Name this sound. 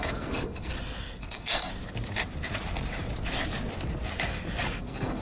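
electrical box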